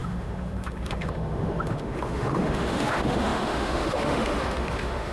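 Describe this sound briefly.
Underwater ambience soundtrack.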